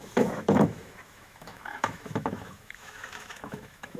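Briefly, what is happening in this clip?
Irregular knocks and clatter inside a small wooden boat as fishing line and gear are handled against the hull.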